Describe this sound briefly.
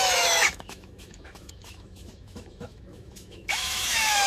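DeWalt cordless drill-driver driving hex-head self-drilling roofing screws into a wooden beam.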